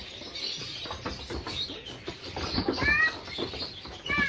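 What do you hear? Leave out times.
Young Karnataka sheep jostling in a pen with a wooden plank floor: hooves knocking and clattering irregularly on the boards as they shove each other.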